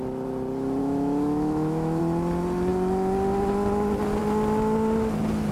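Benelli 600i inline-four motorcycle engine, fitted with a replica M4 aftermarket exhaust, pulling under throttle, its pitch climbing steadily as the bike gains speed. The climb breaks off a little after four and a half seconds in and the engine note drops back.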